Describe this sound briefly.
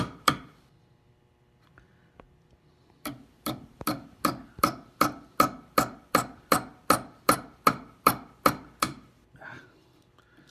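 Small hammer tapping little brads into a thin wooden model bowsprit.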